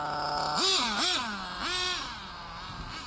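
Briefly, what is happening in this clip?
Kyosho GT2 radio-controlled car driven in bursts.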